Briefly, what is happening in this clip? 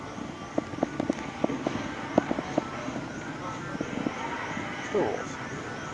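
Steady hum of a large hardware store's interior.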